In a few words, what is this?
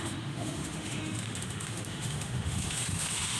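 crumbling mud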